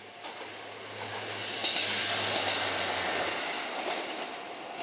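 A KiHa 11 diesel railcar passing over the level crossing: its running noise builds to a peak about one and a half to two and a half seconds in and fades, with a few wheel clacks over the rail joints. The crossing's warning bell keeps ringing throughout.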